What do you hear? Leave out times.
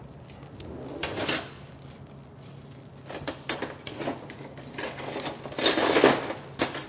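Bowls and utensils being handled on a kitchen counter: light clicks and clatter.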